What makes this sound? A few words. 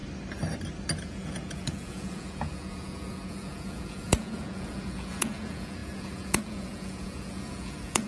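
laser welder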